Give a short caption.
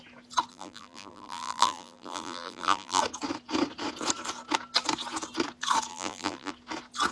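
Crunching and chewing of coloured ice: a dense run of crisp cracks and chews. A faint steady low hum runs underneath.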